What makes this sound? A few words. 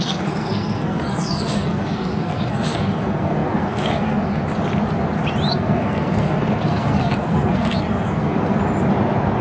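songbird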